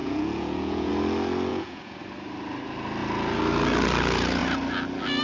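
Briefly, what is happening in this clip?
Small bubble-car engine accelerating.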